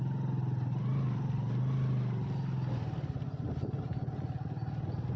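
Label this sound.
vehicle engine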